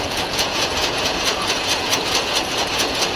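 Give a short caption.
Steady industrial machinery noise: a fast, even rattle over a dense hum, holding one level with no starts or stops.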